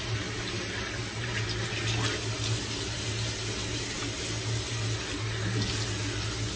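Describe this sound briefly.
Bathroom sink faucet turned on and running steadily.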